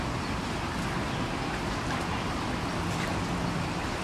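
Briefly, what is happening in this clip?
Steady outdoor background noise, like distant traffic.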